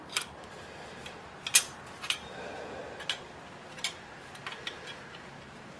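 Light metal clicks and clinks of drum brake shoe hardware being handled and fitted onto a brake shoe by gloved hands, a scattering of separate taps with the sharpest about one and a half seconds in.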